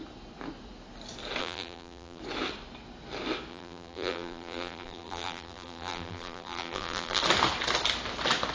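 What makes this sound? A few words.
chewing crisps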